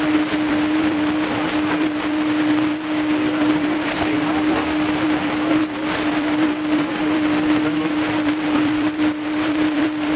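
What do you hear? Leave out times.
Shortwave static hiss from a Tecsun PL-310ET portable receiver, with a steady low-pitched tone held throughout and no programme coming through.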